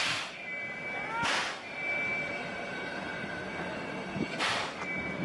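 Steam train, the C11 190 tank locomotive hauling old wooden-seated passenger coaches, running slowly with a steady high squeal. Four short, sharp hissing puffs come at uneven spacing: two close together in the first two seconds, then two more near the end.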